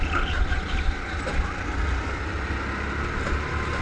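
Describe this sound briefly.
Go-kart engine running hard on a lap, heard from a camera mounted on the kart, its pitch rising and falling as the kart goes through corners, with wind buffeting the microphone.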